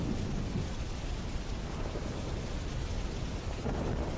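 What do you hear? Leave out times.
Steady rain over a deep brown-noise bed, with rolling thunder.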